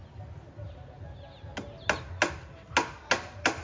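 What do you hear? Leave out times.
Claw hammer driving a nail into a wooden tabletop.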